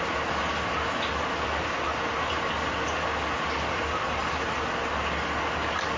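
Steady room tone: an even hiss with a constant low hum.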